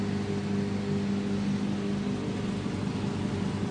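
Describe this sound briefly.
Oil-free vacuum pump of an automatic screen exposure machine running with a steady low hum. It is drawing the screen and film down against the glass to pull out the air bubbles.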